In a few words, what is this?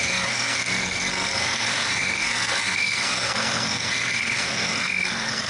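power drill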